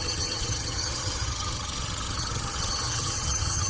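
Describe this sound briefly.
Vintage Wehrle brass mechanical alarm clock's alarm ringing.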